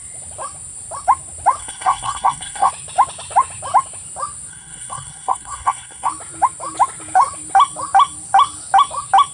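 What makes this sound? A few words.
bird call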